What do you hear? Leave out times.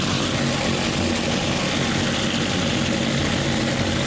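Pressure-washer surface cleaner running over roof tiles: a steady mechanical drone under the hiss of its spinning water jets.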